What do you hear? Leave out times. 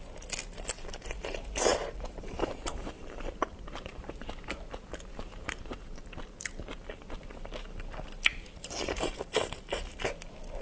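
Close-miked eating of whole shrimp in chili sauce: biting into the shrimp, crunching and chewing.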